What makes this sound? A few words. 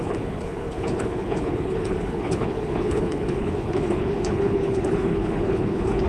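train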